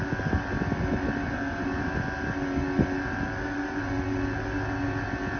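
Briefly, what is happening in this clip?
Avgas fuel truck's pumping system running steadily with a constant whine while fuel circulates through the hose.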